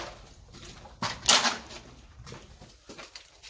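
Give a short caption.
Footsteps crunching on a debris-strewn floor: a handful of slow, irregular steps.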